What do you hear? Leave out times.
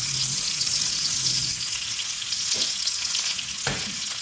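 Steaks frying in melting butter in a cast iron skillet.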